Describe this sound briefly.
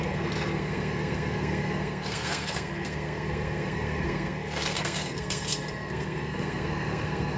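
Steel chain clinking and rattling at intervals as it is wrapped around a forklift's bent mast and fastened tight to keep the mast from dropping. Under it runs the steady low hum of the idling tow truck engine.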